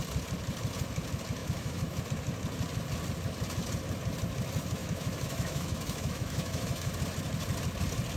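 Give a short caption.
Kubota DC-105X rice combine harvester running while cutting lodged rice.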